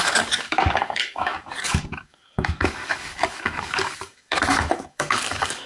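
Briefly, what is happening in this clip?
Cardboard box and plastic wrapping being opened and handled: rustling, tearing and crinkling, broken by sharp knocks and taps as pieces are moved and set down.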